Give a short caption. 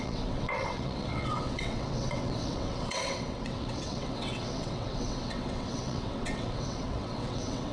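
A knife cutting set jelly in a glass dish.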